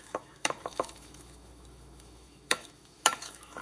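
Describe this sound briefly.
A utensil knocking and clicking against a bowl in about a dozen irregular sharp taps.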